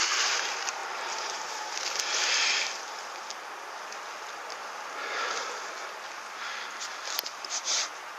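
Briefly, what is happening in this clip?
Rustling and handling noise as pine branches brush close to a handheld camera, in short scrapes over a steady hiss.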